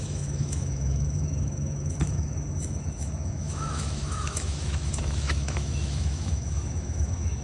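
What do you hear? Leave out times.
Outdoor insect chorus: one steady high-pitched insect trill over a low steady rumble, with short bird calls in groups of two or three heard a few times.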